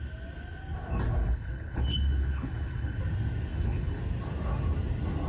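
Electric train running, heard from inside a carriage: a steady low rumble with a few sharp clanks from the wheels and track.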